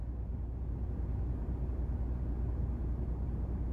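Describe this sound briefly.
Semi truck's diesel engine idling at a standstill, a steady low rumble heard from inside the cab.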